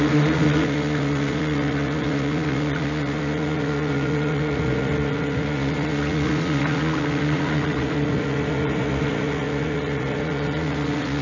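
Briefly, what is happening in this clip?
A boat's outboard motor running steadily under way, holding an even pitch.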